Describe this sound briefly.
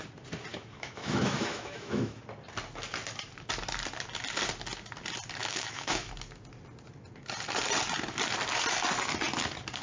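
Foil trading-card packs and their box being handled and torn open.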